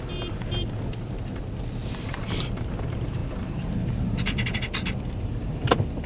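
Steady low rumble of a car's engine and road noise heard from inside the cabin while creeping behind a flock of sheep and goats. A few short, high calls come about half a second in and again past the middle, and there is a sharp knock near the end.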